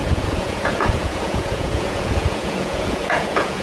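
Plastic sport-stacking cups set down one at a time on the table: about four short light clacks, the loudest a little over three seconds in, over a steady low hum.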